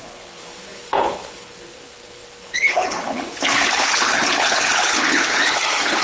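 Crane Galaxy toilet flushing: a single sharp clack about a second in, then the flush starting about two and a half seconds in and swelling a second later into a steady rush of water through the bowl.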